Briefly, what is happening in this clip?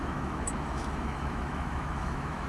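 Class 52 'Western' diesel-hydraulic locomotive with twin Maybach diesel engines running in slowly, its engine noise growing steadily louder as it approaches. A few sharp clicks sound over the running engine.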